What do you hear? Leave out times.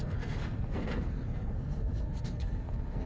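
A car driving, heard from inside the cabin: steady low engine and road rumble, with a few brief clicks and knocks.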